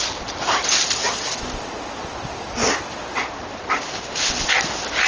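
Bernese mountain dog rolling and wriggling on its back in snow: an irregular run of short crunching, rustling bursts from the snow and the dog, several a second.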